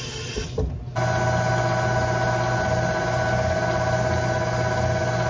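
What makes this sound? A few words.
stand mixer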